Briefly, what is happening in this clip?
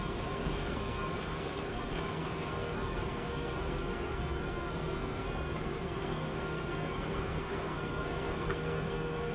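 Electric bike riding along: a steady motor whine over a constant rushing of wind and tyre noise.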